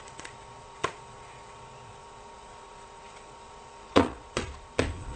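A deck of Bicycle playing cards being cut by hand: one sharp click about half a second in, then three louder clicks with soft thumps near the end, over a steady faint hum.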